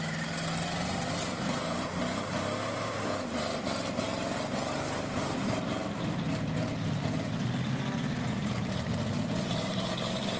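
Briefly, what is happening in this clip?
Several demolition derby cars' engines running and revving at once, pitches rising and falling over a dense, steady din.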